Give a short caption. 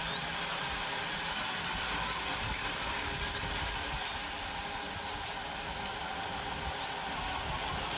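Small electric tractor running while it pulls a rotary tiller through soil: a steady mechanical hum and whine over a rumble.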